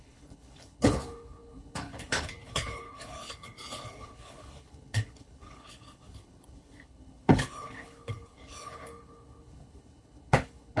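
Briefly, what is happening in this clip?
Metal cookware clattering on a gas stove: a spoon scraping and knocking in a frying pan, with pot lids and a kettle clanking, in scattered knocks and scrapes.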